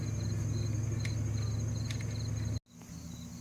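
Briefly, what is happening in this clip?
Insects chirping steadily outdoors: a rapid pulsed chirp and a higher continuous trill, over a low steady hum.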